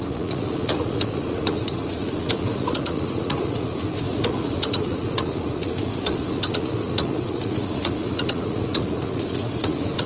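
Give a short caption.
Hand come-along ratchet clicking in irregular runs as it is cranked to winch a stuck truck, over a steady low hum.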